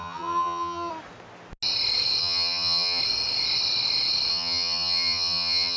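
A cat meows with a long, arching call; then, after an abrupt cut about one and a half seconds in, a steady high-pitched chorus of crickets chirping takes over.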